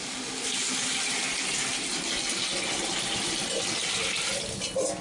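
Water poured from a steel vessel into a large aluminium pot of biryani masala, a steady splashing stream that stops about four and a half seconds in. A short knock comes just before the end.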